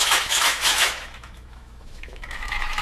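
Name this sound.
rattle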